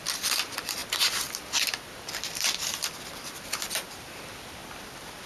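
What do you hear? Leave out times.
Masking tape being pulled off the roll, torn and handled: a run of short, papery crackles and tears.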